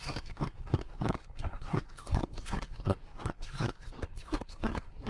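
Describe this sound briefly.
Thin, clear molded ice crunching and cracking as it is bitten, chewed and snapped apart by hand. Loud, rapid crackling made of many sharp cracks close together.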